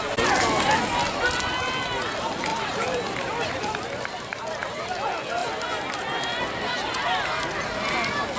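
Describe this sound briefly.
Spectators and young players shouting and cheering.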